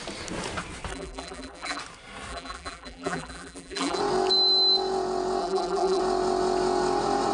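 School bus engine being cranked by its starter after the ignition key is turned, a steady whirring that begins suddenly about halfway through with a short high beep near its start. Clicks and handling noises come before it.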